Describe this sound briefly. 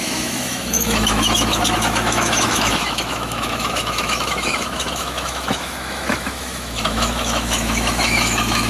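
The heavy diesel engine of an earthmoving machine runs steadily with a rattly note.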